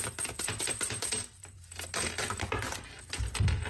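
A deck of tarot cards being shuffled by hand: quick runs of card clicks, pausing about one and a half seconds in and starting again. Near the end there is a single dull thump.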